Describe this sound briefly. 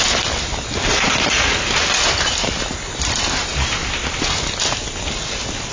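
Feral hogs running and scrambling inside a corral trap, picked up by the trap camera's microphone.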